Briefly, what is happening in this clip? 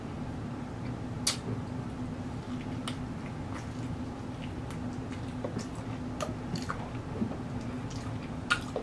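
Close-miked chewing of a Hot Cheetos-crusted fried turkey leg in cheese sauce: wet mouth smacks and sharp clicks at irregular intervals, with a faint steady hum underneath.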